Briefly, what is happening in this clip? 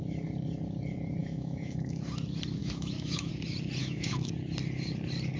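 Shimano Sedona 1000 spinning reel being cranked on a retrieve, its gears whirring steadily.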